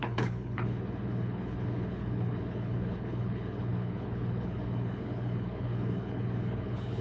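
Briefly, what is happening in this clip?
Steady low hum of a rolled-ice-cream cold-plate machine.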